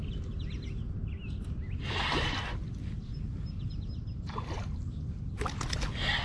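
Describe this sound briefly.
Spinning reel being cranked in three short bursts of whirring retrieve while a hooked fish is reeled in toward the kayak, over a steady low rumble of wind on the microphone.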